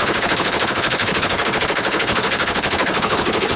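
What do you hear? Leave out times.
Steady helicopter cabin noise with a few high steady tones.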